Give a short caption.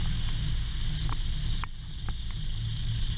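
Cessna light plane's piston engine running at idle, propeller turning slowly, while the plane rolls over a grass runway with a steady low rumble.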